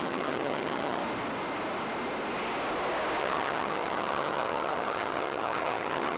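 Jet engine noise of a twin-engine MiG-29-family fighter flying an aerobatic display, a steady rough rushing sound with no breaks.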